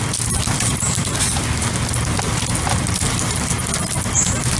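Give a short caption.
House sparrows pecking and hopping in scattered birdseed on pavement: many small clicks and taps of beaks and seeds.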